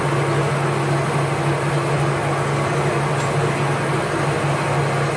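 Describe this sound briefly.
Metal lathe's motor and drive running steadily: a constant low drone with a fainter high whine, unchanged throughout.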